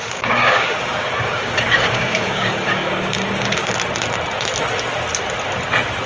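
Eggplant omelette frying in hot oil in a metal pan, a steady sizzle with crackling. Sharp clicks of a metal spatula against the pan come in the middle as the omelette is lifted and turned.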